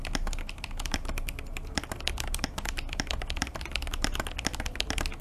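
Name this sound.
mechanical keyboard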